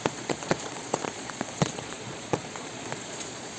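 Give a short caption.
Steady rain falling on vegetation and wet ground, a constant hiss broken by irregular sharp taps of heavier drops landing close by.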